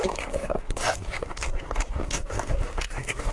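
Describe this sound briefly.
Close-miked eating: wet smacking bites and chewing of a soft, sauce-coated chunk of braised meat, in many quick clicks and smacks, over a steady low hum.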